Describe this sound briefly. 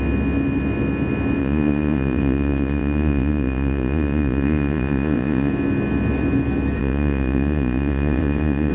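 Cabin noise of an Airbus A320-214 in flight: a steady drone of airflow and CFM56 engines, with several constant whining tones laid over a low rumble.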